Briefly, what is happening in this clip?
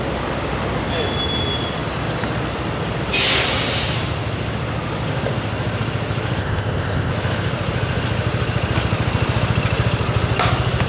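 City street traffic.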